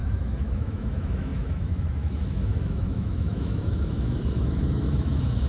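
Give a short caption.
Wind buffeting a phone's microphone while riding a bicycle.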